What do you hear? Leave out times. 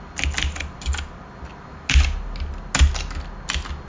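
Typing on a computer keyboard: quick runs of key clicks broken by short pauses, with a few harder single keystrokes, as terminal commands are entered.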